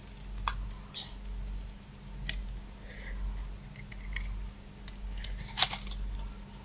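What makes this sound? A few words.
scissors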